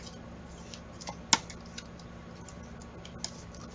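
Trading cards and clear plastic card sleeves being handled, giving a few sharp clicks and ticks, the loudest about one and a half seconds in and another near the end.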